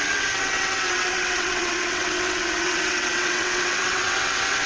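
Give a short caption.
Motorcycle engine heard from an onboard camera at racing speed.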